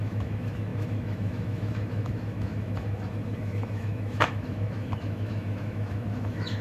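Steady low hum in the room under the soft sounds of hands working dough. About four seconds in, one sharp slap as the stuffed paratha is flipped and dropped back onto the stone counter.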